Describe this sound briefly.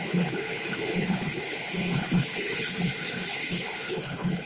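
Steady rushing, splashing water, with an uneven low rumble underneath.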